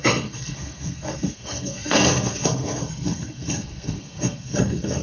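A Phillips screwdriver unscrewing the screws of a washing machine's sheet-metal back cover, with irregular small metal clicks and scrapes and one louder knock about two seconds in.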